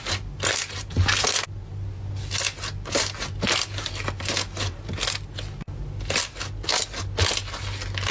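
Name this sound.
slime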